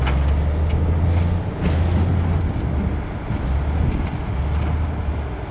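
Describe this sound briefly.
Heavy earthmoving machine's diesel engine running, a steady low drone.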